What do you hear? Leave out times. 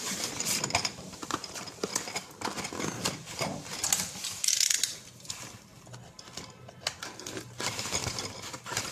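Cardboard and plastic packaging rustling and scraping as a light stand is pulled out of its long cardboard box, with irregular clicks and knocks from the box and the stand's parts.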